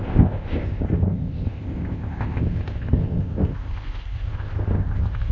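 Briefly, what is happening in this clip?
Wind buffeting the camera microphone while a mountain bike rolls over a dirt singletrack trail, with frequent short clatters and knocks as the bike goes over bumps.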